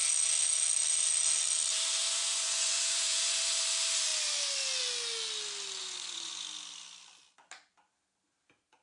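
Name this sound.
angle grinder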